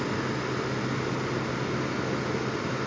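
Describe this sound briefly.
Sharp window-type air conditioner being plugged in.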